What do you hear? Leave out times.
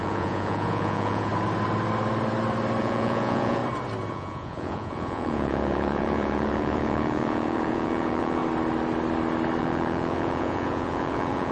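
A vehicle engine revving up.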